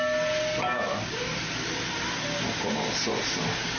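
Beef cubes and onions sizzling in a hot pot, a steady hiss. There is a short tone and a knock in the first second.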